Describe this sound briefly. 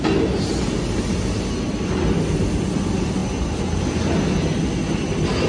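Steady low mechanical rumble of a tissue-paper maxi-roll slitting machine running.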